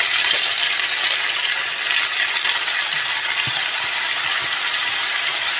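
Boiled chicken feet frying in a pan with garlic, onion and chili in olive oil: a steady sizzle, with two sharp clicks about two and a half seconds in.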